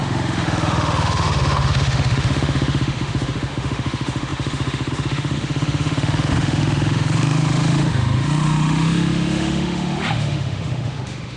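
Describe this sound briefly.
Honda XL175 dirt bike's single-cylinder four-stroke engine running as it is ridden around, its note rising and falling with the throttle.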